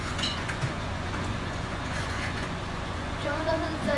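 Steady low room hum with a few faint taps, and a voice starting to speak near the end.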